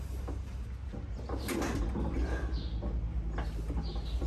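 A 1923 Fairbanks Morse 1½ hp hit-and-miss engine being turned over by hand at its flywheels, with mechanical clicks and squeaks and one sharp clack about one and a half seconds in. It does not fire because it isn't drawing fuel from the tank.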